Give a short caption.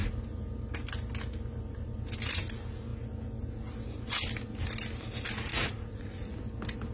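Scattered light taps, clicks and rustles of handling as gloved hands dip strawberries in a glass cup of melted chocolate and set them down on a tray, over a faint steady hum.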